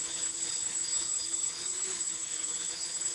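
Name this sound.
quadcopter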